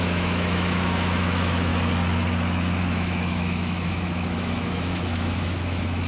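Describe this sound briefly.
John Deere 4650 tractor's six-cylinder diesel engine running steadily under load, pulling a grain drill.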